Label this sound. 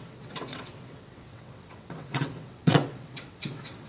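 plastic plugs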